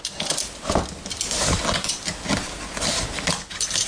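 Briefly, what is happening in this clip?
A cardboard shipping box being opened by hand: a utility knife slitting the cardboard, and the box shifted, scraped and knocked on a cutting mat as its flaps are pulled open, in irregular clicks, rustles and knocks.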